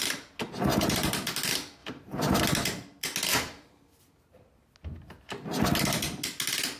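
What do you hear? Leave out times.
A 50cc two-stroke engine (Minarelli AM6) turned over by hand on its kickstart lever with the cylinder head off.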